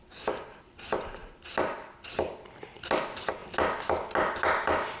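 A 160 mm high-carbon steel chef's knife slicing a sweet potato into rounds on a wooden cutting board, each stroke ending in a sharp knock of the blade on the board. There are about a dozen strokes, evenly spaced at first and coming faster after about halfway.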